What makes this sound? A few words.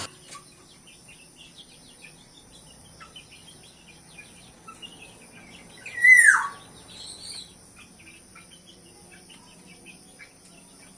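oriole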